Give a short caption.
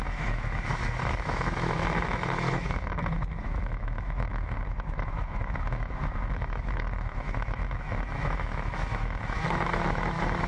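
Pontiac Sunfire stock car's engine running hard at racing speed, heard from inside the car, with a strong low rumble.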